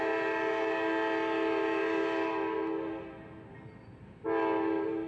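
Nathan K5LA five-chime air horn on a Norfolk Southern Dash 9-40C locomotive sounding a steady chord: a long blast that fades out about three seconds in, then a short blast about a second and a half later, part of the horn signal for a grade crossing.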